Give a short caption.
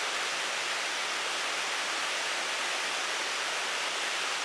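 Shallow river rapids rushing over rocks: a steady, unbroken rush of whitewater.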